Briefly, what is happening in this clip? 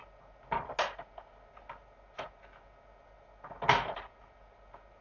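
Scattered, irregular clicks and knocks.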